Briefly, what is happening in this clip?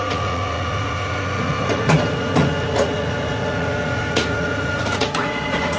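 Canon multifunction copier starting a copy.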